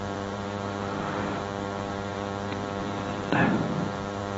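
Steady electrical mains hum at low level, a buzz made of many evenly spaced overtones. A short, soft noise comes about three and a half seconds in.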